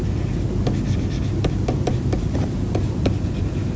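Stylus writing on a tablet: faint, irregular taps and light scratches as handwritten words are put down.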